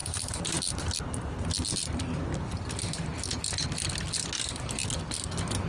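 Socket ratchet clicking in quick irregular runs of strokes as its 11 mm socket turns the screws of an intake manifold clamp, only taking up the slack, not tightening.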